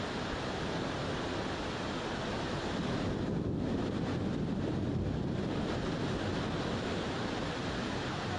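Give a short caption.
Thunderstorm: a steady hiss of heavy rain and wind.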